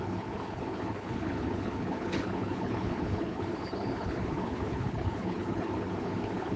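Steady low mechanical hum from a running motor, with a few constant tones in it. One light metallic click about two and a half seconds in comes from the steel serving spoon used to ladle the curry.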